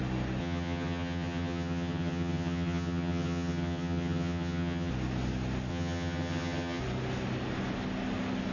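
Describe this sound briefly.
Steady low mechanical drone of several held tones over a rushing noise.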